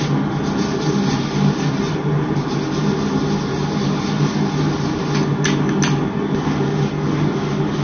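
Steady low hum of a small tiled bathroom, with two short soft rustles close together about five and a half seconds in.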